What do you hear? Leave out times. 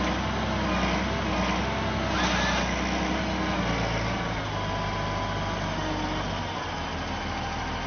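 Forestry tractor's diesel engine running steadily at working revs, with a steady whine.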